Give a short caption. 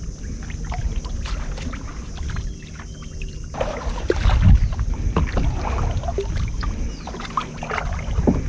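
Shallow river water splashing and sloshing as people wade and haul a fishing net through it.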